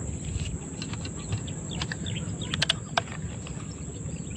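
Open-air lakeside ambience: a steady high-pitched insect drone with scattered short bird chirps over a low rumble. A few faint clicks come about three seconds in.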